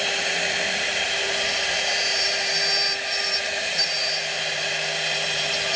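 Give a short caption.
A CNC router's spindle is running with a steady whine while its carving bit cuts relief into a wooden panel. The rasping of the wood being cut runs continuously underneath.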